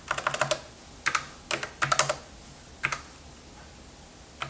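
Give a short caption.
Computer keyboard keys being typed in quick irregular runs of clicks as a spreadsheet formula is entered.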